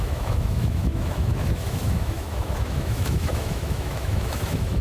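Wind buffeting the microphone aboard a sailing yacht under way: a loud, unsteady low rumble over the rush of wind and sea.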